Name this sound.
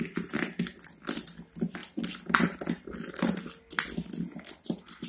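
paper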